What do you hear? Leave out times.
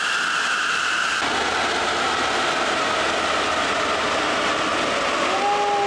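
Supercharged BMW M54 2.5-litre straight-six making a full-throttle dyno pull in fifth gear.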